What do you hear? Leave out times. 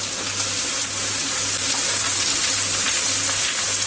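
Onions and ground spices frying in hot oil in a wok.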